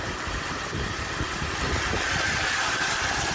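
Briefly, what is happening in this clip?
Water spraying from a pistol-grip garden hose nozzle onto a car's wheel and body panels.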